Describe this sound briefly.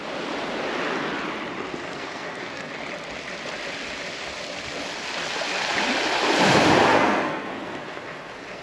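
Small waves breaking on a shingle beach and washing back over the pebbles.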